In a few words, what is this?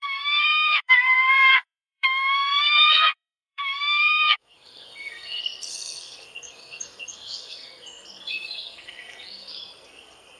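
kestrel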